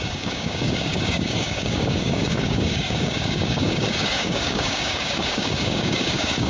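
Boat motor idling, a steady low rumble.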